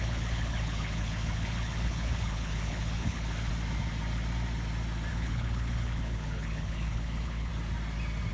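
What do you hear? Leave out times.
A 1955 Pontiac Chieftain's 327 V8, with a four-barrel carburettor and Flowmaster dual exhaust, idling steadily.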